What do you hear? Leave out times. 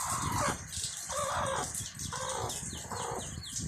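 Hen clucking repeatedly. A few louder calls come first.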